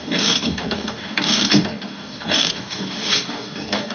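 A spanner turning the threaded rod of a bushing press tool in short, repeated strokes, about one a second, with metallic clicking. It is slow going because a stiff polyurethane bushing is being pressed in.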